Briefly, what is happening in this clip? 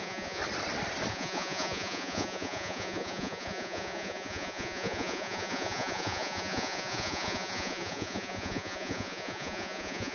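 Small sea waves washing in over rocks and sand in a steady, rushing hiss, with wind buffeting the microphone.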